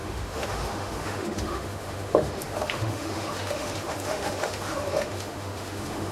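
Wooden spoon stirring a thick, wet flour-and-milk dough in a frying pan over low heat: soft wet squelching, with a light click of the spoon against the pan about two seconds in.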